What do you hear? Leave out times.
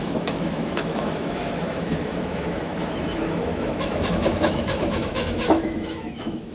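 ITK passenger elevator in use.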